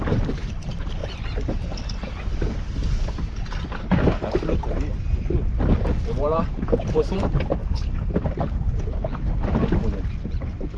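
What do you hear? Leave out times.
Wind buffeting the microphone over water lapping against the hull of a drifting inflatable boat, with occasional knocks against the boat.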